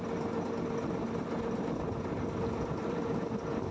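Motorboat engine running steadily at a constant pitch.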